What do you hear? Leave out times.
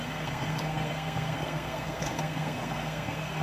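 Steady mechanical hum of a machine running, with a few light metallic clicks as a drill bit is fitted into a drill press chuck.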